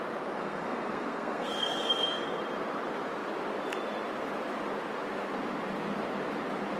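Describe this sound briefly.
A steady, even noise with no speech.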